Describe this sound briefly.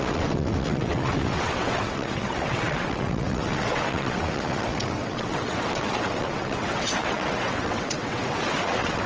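Stormy sea: waves and wind blowing steadily.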